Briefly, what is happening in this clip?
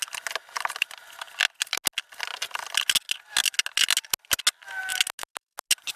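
Engineered hickory flooring boards being handled and pressed into adhesive: dense, irregular clattering and knocking of wood on wood.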